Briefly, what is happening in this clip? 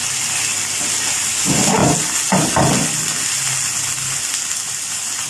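Skewered marinated chicken tikka sizzling steadily in shallow oil in a frying pan.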